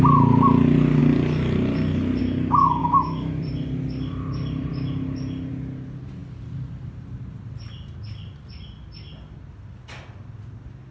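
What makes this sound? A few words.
zebra dove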